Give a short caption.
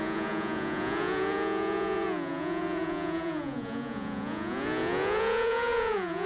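FPV racing drone's motors and propellers whining, heard from the onboard camera. The pitch rises and falls with the throttle.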